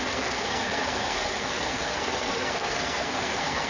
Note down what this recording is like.
Mill race ... Caudwell Mill ... Rowsley ... lavalier mics clipped to clothes pegs ... fastened to sandwich box ...